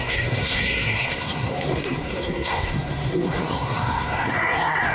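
A rooster crowing faintly, one call of about a second near the end, over quiet outdoor background.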